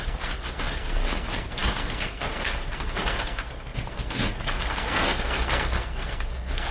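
Plastic instant-noodle packet crinkling and rustling as it is handled and cut open with scissors, with one sharp snip about halfway through, over a faint low steady hum.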